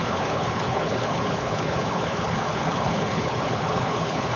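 Banana slices sizzling in a hot frying pan while the poured-on liquor burns off in flames: a steady hiss with a few faint crackles.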